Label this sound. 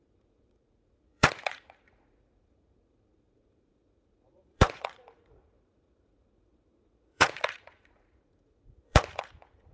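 gunshot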